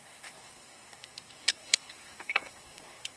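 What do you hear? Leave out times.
Loose .45 ACP cartridges being thumbed one at a time into a 1911 pistol magazine: irregular sharp metallic clicks, with the light clatter of brass picked up from the table.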